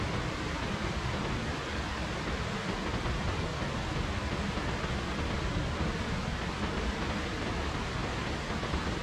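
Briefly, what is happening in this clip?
Rain falling steadily: an even, unbroken hiss with no distinct drops standing out.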